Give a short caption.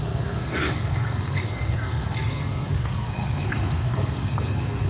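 Steady chorus of insects, a continuous high-pitched buzz that never lets up.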